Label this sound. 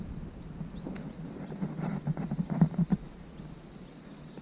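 outdoor ambience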